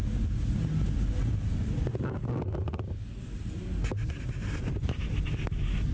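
Loud, rough, low rumbling noise on the microphone, of the wind or handling kind, with a few faint knocks. It cuts off suddenly about six seconds in, leaving a much quieter background.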